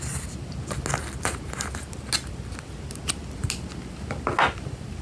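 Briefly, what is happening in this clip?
Gold slime being handled and poked with a finger in its small plastic jar: scattered sharp sticky clicks and pops.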